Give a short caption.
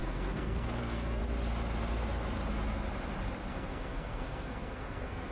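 City street traffic.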